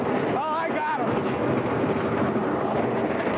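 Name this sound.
roller coaster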